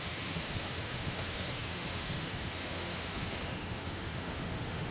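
High-speed air-turbine dental handpiece running with an inverted cone bur, smoothing the base material on the floor of a Class I cavity in a typodont molar: a steady, loud hissing whine that winds down near the end as the handpiece is lifted off the tooth.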